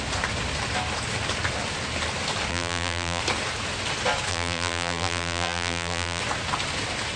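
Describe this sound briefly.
Steady rain, a dense patter of many small drops striking a surface.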